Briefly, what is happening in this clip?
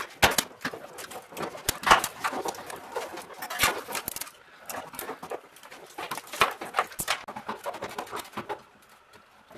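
Irregular clicks, rustles and knocks of an old wiring harness being handled and pulled at the firewall, with wires and plastic connectors tapping the car's sheet metal.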